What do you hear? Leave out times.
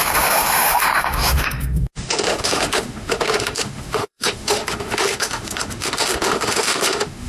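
Small plastic tubes of nail glue clattering as fingers sort through them in a plastic drawer.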